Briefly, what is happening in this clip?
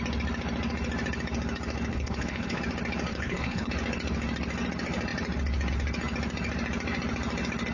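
Small fishing boat's engine running steadily under way, a constant even drone.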